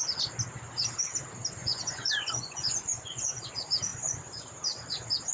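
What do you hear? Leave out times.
Baya weavers chirping and chattering continuously, many short calls overlapping, over a steady high insect buzz.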